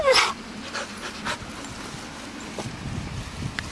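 A dog gives a short yelping whine right at the start, its pitch falling, followed by quieter scuffing sounds.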